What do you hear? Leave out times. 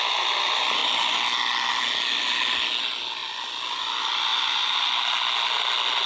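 Static hiss from a Tecsun R9012 portable shortwave radio's speaker while it is tuned.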